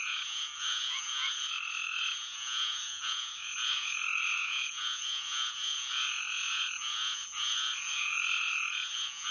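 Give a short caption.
Chorus of many frogs calling at a pond after heavy rain.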